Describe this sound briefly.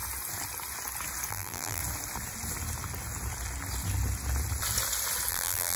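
Hot oil sizzling and bubbling steadily as marinated fish pieces deep-fry in a pan, with a few sharp clicks.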